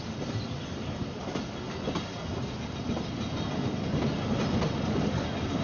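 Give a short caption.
A train running at speed, heard from aboard, its wheels clattering over the rail joints in a rapid, uneven run of clicks over a steady low rumble.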